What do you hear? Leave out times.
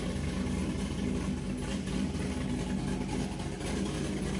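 1998 C5 Corvette's LS1 V8, fitted with a big Tick Performance stage 2 cam and not yet tuned, idling steadily.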